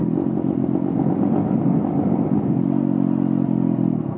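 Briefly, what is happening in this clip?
Dirt bike engine running at speed, its pitch holding fairly steady, with a few brief dips and changes in revs along the way.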